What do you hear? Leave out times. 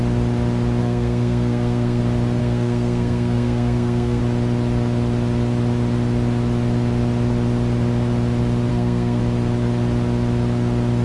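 Steady electrical hum with a stack of evenly spaced overtones over a light hiss, unchanging throughout: the sound of a blank, black stretch of a home videotape transfer with no programme audio.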